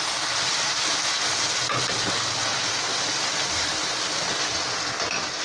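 A ground paste of ginger, garlic, coriander and cumin sizzling as it fries with onions in a pan, with a few scrapes of the stirring spoon. The sizzle slowly dies down.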